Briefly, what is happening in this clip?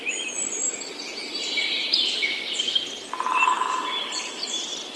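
A chorus of many songbirds chirping, trilling and whistling together. A lower call is heard a few times, and early on one bird repeats a short note steadily.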